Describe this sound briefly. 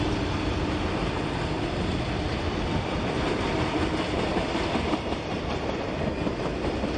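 A freight train of autorack cars rolling past: steady, loud rolling noise of steel wheels on rail.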